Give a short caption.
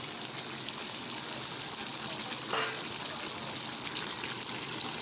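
Breadfruit simmering in coconut milk in a pan, a steady bubbling sizzle.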